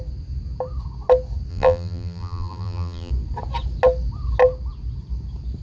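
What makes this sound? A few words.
knocking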